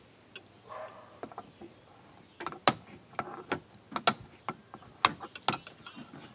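Irregular clicks and taps of a metal utensil against a small mortar as chopped wood sorrel is put into it, coming thick and fast from about halfway through.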